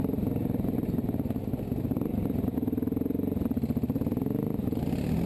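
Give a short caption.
Off-road vehicle engine running hard on a rough trail, its pitch rising and falling with the throttle, with rattling from the bumpy ride.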